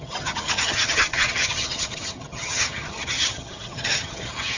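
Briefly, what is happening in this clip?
A strip of patterned paper rustling and the nozzle of a liquid glue bottle rubbing across it as glue is run along the strip, a series of scratchy rubs.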